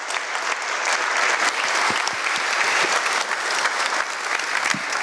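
Audience applauding in a lecture hall: a steady patter of many hands clapping at the end of a talk.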